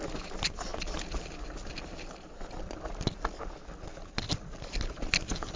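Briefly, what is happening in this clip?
Enduro mountain bike rolling down a rocky, gravelly singletrack: tyres crunching and scraping over loose stones, with frequent knocks and rattles as the bike strikes rocks, a few of them sharper and louder.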